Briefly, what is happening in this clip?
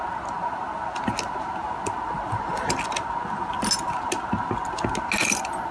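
Scattered metallic clicks and key jingles as a lock cylinder is handled and clamped into a small vise hung with rings of keys.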